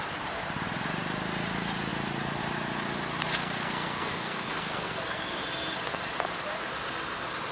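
Road traffic noise with a vehicle engine passing close by. Its low hum swells about half a second in and fades out around the middle.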